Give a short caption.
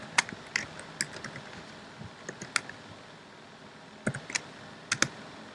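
Computer keyboard typing in short bursts of a few keystrokes.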